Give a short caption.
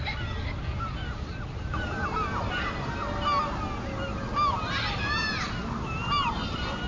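Birds calling repeatedly in short calls over a steady low background rumble.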